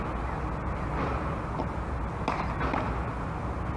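A pitched softball pops into a catcher's leather mitt. There is a faint knock a little under two seconds in, then two sharp pops about half a second apart, over a steady background hiss.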